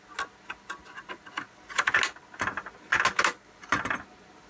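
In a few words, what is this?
RAM module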